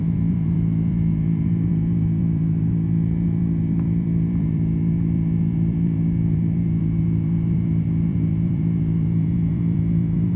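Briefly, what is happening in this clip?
Steady low drone of a Boeing 767-300ER's engines and airflow inside the cabin during the climb after takeoff, with a few faint steady tones above it.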